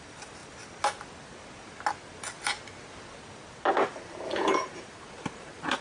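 Hobby knife blade clicking and scraping against a small metal tin as it slits the seal, in a few short, separate strokes with the loudest about three and a half seconds in. Near the end the tin's lid gives a couple of sharp clicks as it is pulled open by hand.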